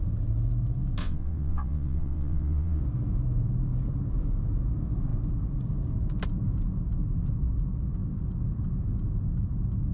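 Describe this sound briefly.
Porsche Panamera Turbo's 4.8-litre twin-turbo V8 and tyre and road noise while driving: a steady low rumble, with the engine note rising and falling a little and a few sharp clicks.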